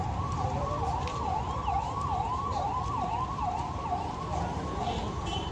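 Ambulance siren sounding a fast yelp, its pitch rising and falling about two to three times a second, over the hum of a street crowd and traffic.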